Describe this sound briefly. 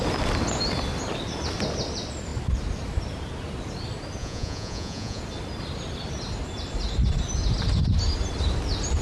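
Spring woodland birdsong: small birds singing short repeated high trills and phrases.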